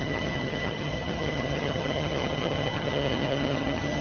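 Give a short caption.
Electric multiple-unit train pulling out along the platform, its traction motors whining in a tone that rises steadily in pitch as it gathers speed, over a continuous rumble of wheels on rail.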